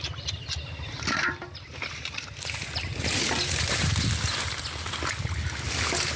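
Hands rustling and tearing through water hyacinth stems and sloshing in shallow muddy water, with many small crackles and one sharp slap about a second in.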